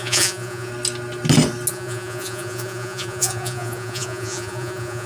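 Tableware during a meal: a few light clinks of a spoon on a plate at the start, a dull thump about one and a half seconds in, then scattered small clicks over a steady low hum.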